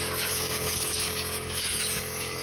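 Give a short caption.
Compressed-air blow gun hissing in long, uneven blasts as it blows dust out of a TV's circuit boards and chassis.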